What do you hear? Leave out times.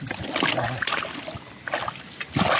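Hands splashing and sloshing through shallow muddy water while groping for and grabbing a fish.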